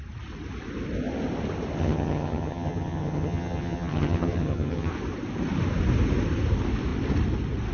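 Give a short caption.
Wind buffeting the microphone over the steady wash of sea surf, rising and falling in gusts.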